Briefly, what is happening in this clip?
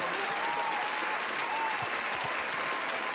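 Crowd applause: steady massed clapping with faint cheering voices above it.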